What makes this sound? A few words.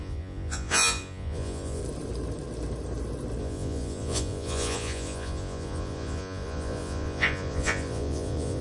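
ladle and pot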